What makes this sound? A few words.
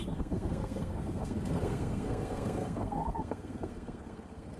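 motorcycle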